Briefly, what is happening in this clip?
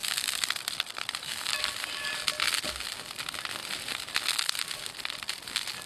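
Wood campfire crackling and popping while food cooks in a skillet over the flames.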